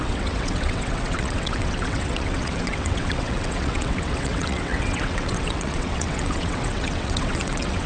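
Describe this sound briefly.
Shallow rocky stream flowing and splashing over stones in a small cascade: a steady, even rush of water.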